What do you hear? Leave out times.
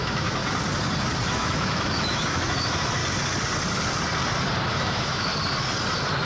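Dense road traffic in a jam: motorbike, auto-rickshaw, bus and truck engines running together as a steady din, with short horn toots here and there.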